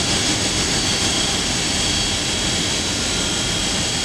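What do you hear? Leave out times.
C-160 Transall's two Rolls-Royce Tyne turboprops heard from inside the cockpit: a steady high whine over a rushing engine and propeller noise.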